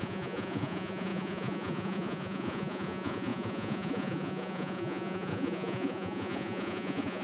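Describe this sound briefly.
Steady road traffic noise from cars and motorcycles on a busy city road, with the low drone of engines running.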